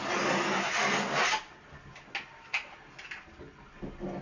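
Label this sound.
putty knife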